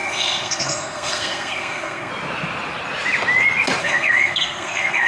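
Small birds chirping in short, twisting phrases over a faint steady hiss, with a single sharp click about three and a half seconds in.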